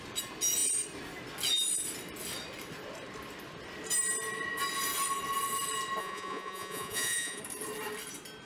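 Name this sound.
train wheels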